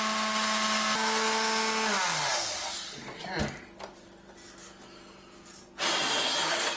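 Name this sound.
detail sander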